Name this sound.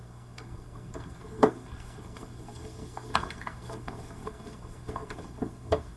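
screwdriver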